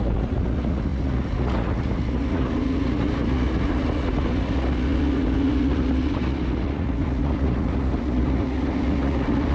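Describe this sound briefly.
Adventure motorcycle engine running on the move, with steady wind buffeting the microphone.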